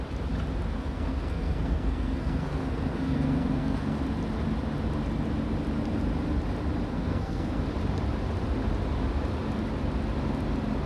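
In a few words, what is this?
boat engine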